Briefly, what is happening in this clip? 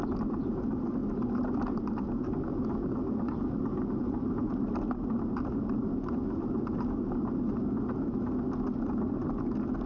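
Steady wind rush and tyre rolling noise from a moving bicycle, picked up by a camera mounted on the bike: a constant low rumble that holds unchanged throughout.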